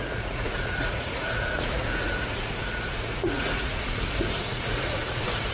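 Pork neck chunks with onion and green pepper sizzling steadily on a wide iron pan over a fire as they are stirred with a wooden spatula. Faint short beeps repeat about every half second through the first half.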